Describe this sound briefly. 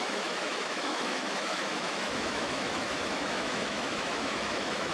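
Loud, steady rush of Niagara Falls' water plunging over the brink.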